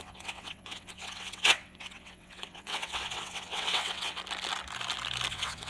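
Crinkly shiny plastic wrapper of a toy surprise packet being worked open by hand: irregular crinkling and crackling, with one sharp, louder crackle a little over a second in.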